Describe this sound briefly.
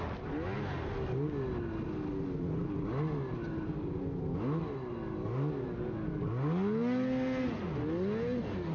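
Snowmobile engine running hard under constantly changing throttle, its pitch rising and falling again and again.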